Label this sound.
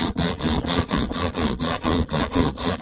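aluminum foil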